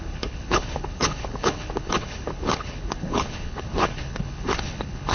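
A ferrocerium rod struck again and again with a flint stone, about two quick scraping strokes a second, throwing sparks to light wood-shaving tinder.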